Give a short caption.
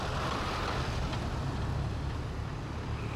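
Road traffic on a town street: a steady low rumble of engines.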